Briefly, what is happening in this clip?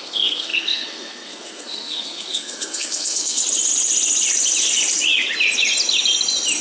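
Birds singing.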